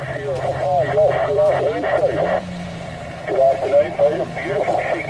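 Indistinct voices that cannot be made out, over a steady low hum that rises briefly in pitch about two and a half seconds in.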